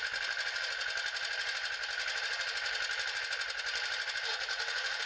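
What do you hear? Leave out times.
Small engine of a screw-type cone log splitter running steadily at idle with its clutch engaged, driving the splitter shaft that works as a rope winch drum. It keeps one even running sound with a steady high whine above it.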